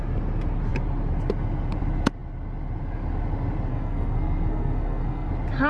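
Steady car cabin noise, a low rumble with faint ticks. A sharp click comes a little over one and a half seconds in, and the rumble is a little quieter after it.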